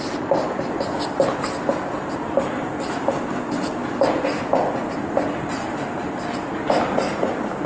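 Marker writing on a whiteboard: faint, short strokes with light clicks of the tip against the board, about one every half second to a second.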